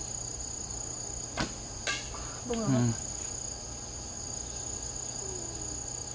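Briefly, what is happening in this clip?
Insects chirring steadily in high, even tones.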